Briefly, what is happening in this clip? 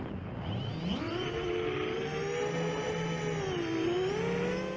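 Brother Hobby 2812 400kv brushless motors spinning Graupner 10x5x3 three-blade props on a 12S quadcopter, heard from its onboard camera: a whine that rises and falls in pitch with the throttle.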